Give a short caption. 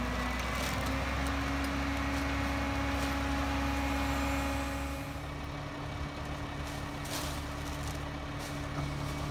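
EZ Pack Goliath rear-loader garbage truck's engine running steadily, with three sharp knocks as heavy yard-waste bags go into the hopper.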